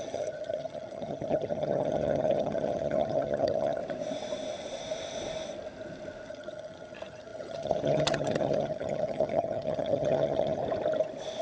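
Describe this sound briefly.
Scuba diver breathing through a regulator underwater.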